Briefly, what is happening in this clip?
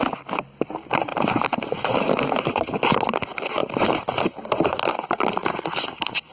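Close rustling, crackling and irregular knocks on the phone's microphone as the phone is handled and moved about.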